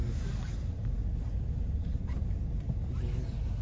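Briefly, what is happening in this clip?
Steady low rumble with a hiss that swells and fades: wind and handling noise on a handheld phone microphone.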